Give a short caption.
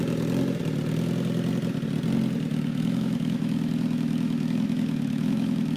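Honda CBR1000RR SP's inline-four engine running through an SC-Project aftermarket silencer.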